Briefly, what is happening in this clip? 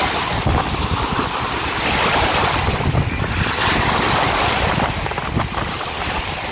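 Small sea waves washing in and breaking on a sandy shore.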